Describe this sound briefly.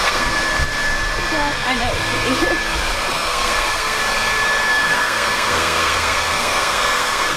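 Handheld hair dryer blowing steadily on a miniature horse's coat, with a thin high whine over the rush of air.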